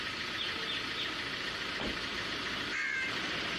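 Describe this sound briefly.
Crows cawing outdoors.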